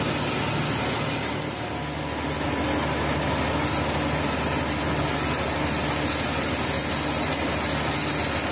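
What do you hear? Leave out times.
Asphalt mixing plant machinery running with a loud, steady mechanical drone and hiss.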